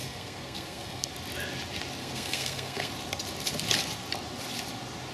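Small campfire of birch bark and pine resin burning, crackling and popping irregularly, with a few sharper pops about three and a half seconds in.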